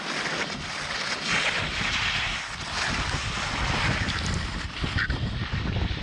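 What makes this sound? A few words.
skis on snow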